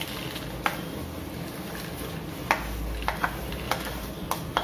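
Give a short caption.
Spatula scraping and tapping against a glass plate as crispy fried spice crumbs are pushed off it: a string of light, irregular clicks, about ten, over a low steady hum.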